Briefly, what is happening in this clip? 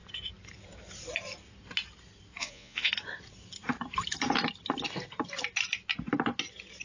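A hand working in a plastic tub of water, lifting out soaked clay oil lamps, with water splashing and dripping in irregular bursts and short clicks as the clay lamps are set down.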